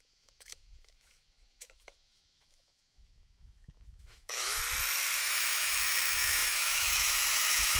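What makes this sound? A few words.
power tool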